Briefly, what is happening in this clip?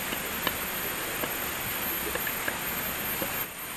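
Forest ambience of insects droning steadily at a high pitch, with scattered small sharp clicks and crackles.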